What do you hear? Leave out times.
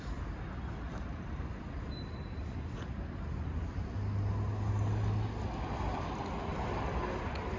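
Road traffic on a wide city street: a steady wash of passing cars.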